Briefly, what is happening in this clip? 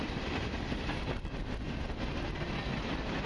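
Freight cars of a long mixed freight train rolling past.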